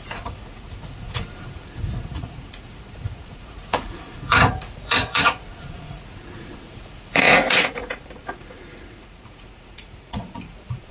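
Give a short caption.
Scattered clicks, snaps and short knocks of metal and plastic parts being handled as the optical pickup assembly of a Pioneer CLD-2950 LaserDisc player is worked free from its rail.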